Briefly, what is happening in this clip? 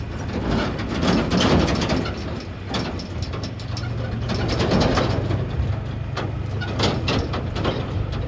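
Heavy diesel engine of construction machinery running steadily, a low hum, with irregular louder rushes of noise over it.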